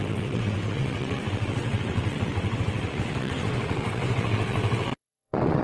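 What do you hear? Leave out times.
Steady street traffic with motorcycle engines running.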